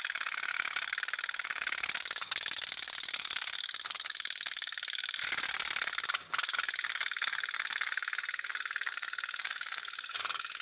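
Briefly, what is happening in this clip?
Tin pop-pop steam boat running on water, its flame-heated boiler giving a rapid, steady putt-putt rattle, with a couple of momentary breaks.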